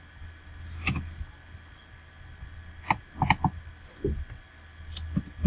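Computer mouse clicks and keyboard keystrokes: about ten short, sharp clicks, one near the start of the second second and the rest in a loose run through the second half, over a faint low hum.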